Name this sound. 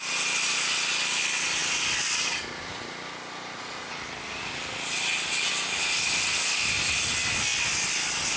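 machinery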